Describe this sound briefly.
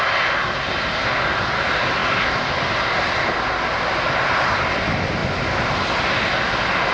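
Boeing 777 jet engines. First comes a low, distant rumble from a 777 in the air.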